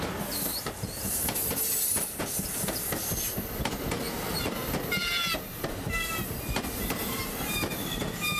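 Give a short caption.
NJ Transit ALP-45DP locomotive and its bilevel passenger coaches passing close by at speed. Steady wheel-on-rail rumble with clicks over rail joints and scattered high wheel squeals.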